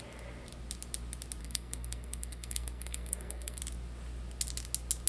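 Metal chain bracelet with a heart charm handled close to the microphone: light, irregular clicks of the links moving against each other, coming thicker and louder about four and a half seconds in.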